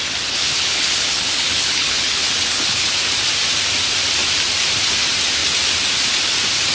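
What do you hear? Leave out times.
Light rain falling steadily on a wet surface: an even hiss with the small taps of single drops scattered through it.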